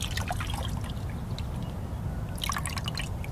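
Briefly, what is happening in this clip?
Water splashing and trickling as a hand works in a container of water, in four short bursts, the third the loudest.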